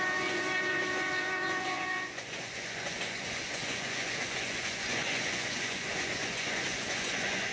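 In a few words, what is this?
train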